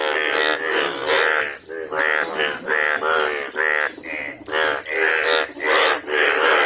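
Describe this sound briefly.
Breeding chorus of male Indian bullfrogs, several frogs giving short, pitched croaks in quick succession.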